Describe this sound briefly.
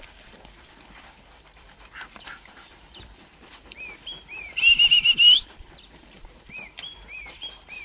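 African wild dogs twittering at a kill: short, high, bird-like chirps in quick little clusters, over and over.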